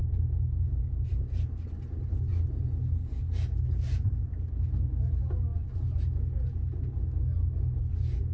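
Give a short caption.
Boat engine running steadily, a deep low rumble, with scattered light clicks and knocks over it.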